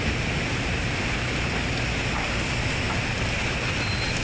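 Heavy tropical-storm rain pouring steadily, an even rushing hiss.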